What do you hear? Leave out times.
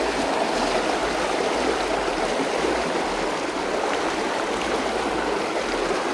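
Small creek's water running steadily over rocks, a continuous rushing.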